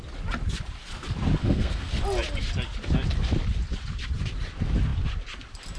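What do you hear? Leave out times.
Wind buffeting the microphone in an uneven low rumble, with faint voices of people talking.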